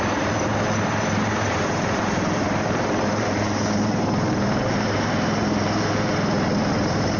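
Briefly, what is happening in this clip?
HAL Light Combat Helicopter, a twin-turboshaft attack helicopter, flying low display passes: a steady rotor beat under a high turbine whine.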